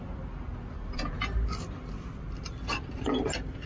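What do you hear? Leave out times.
Scattered sharp metallic clicks and clinks.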